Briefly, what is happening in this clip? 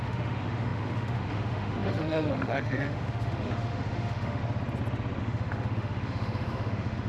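Heavy-equipment diesel engine running steadily nearby at an even, low pitch.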